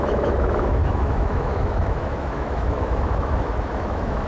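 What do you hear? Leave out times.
Light helicopter hovering low.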